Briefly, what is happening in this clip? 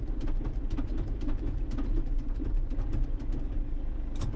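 John Deere tractor engine running steadily under load, heard from inside the cab, with frequent sharp clicks and knocks throughout as the front loader works.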